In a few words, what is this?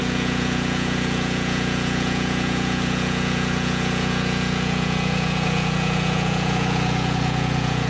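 generator engine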